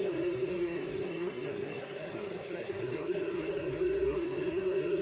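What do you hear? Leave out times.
Fresh spinach and mixed vegetables hissing in a hot kadai, over a steady mechanical hum.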